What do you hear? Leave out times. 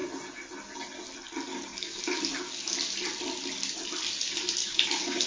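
Water running steadily from a wall-mounted shower mixer's spout and splashing over a hand held in the stream.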